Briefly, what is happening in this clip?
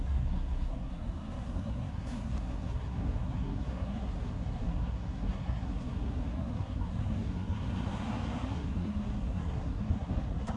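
Semi truck's diesel engine running steadily at low speed, heard from inside the cab as the truck creeps forward and stops.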